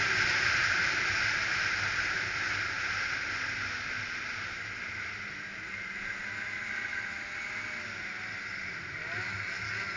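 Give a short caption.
Snowmobile engine running at speed on the move, its pitch rising and falling with the throttle.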